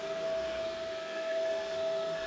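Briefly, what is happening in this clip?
Shark upright vacuum cleaner running steadily as it is pushed over an area rug, a constant motor whine over a rushing suction hiss.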